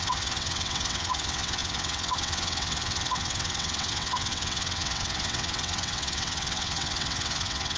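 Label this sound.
film projector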